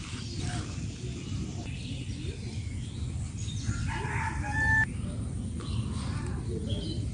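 A bird gives one pitched call lasting about a second, about three and a half seconds in, over a steady low background rumble, with a single sharp click near the end.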